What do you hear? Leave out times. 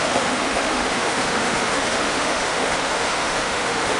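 Heavy rain falling steadily, a dense even hiss of drops with no change in strength and no thunder.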